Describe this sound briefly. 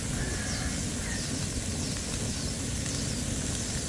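Steady outdoor background noise.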